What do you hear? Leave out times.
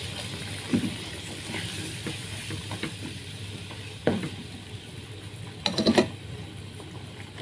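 Spice paste and beef trimmings sizzling in a pan with a splash of water, a spatula stirring through them and knocking against the pan several times.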